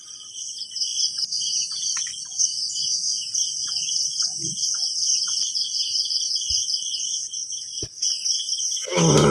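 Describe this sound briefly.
A chorus of crickets trilling steadily through the night air.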